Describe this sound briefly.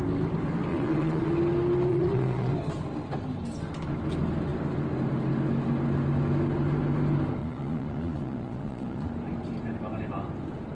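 Nissan Diesel KL-UA452KAN city bus diesel engine, heard from on board.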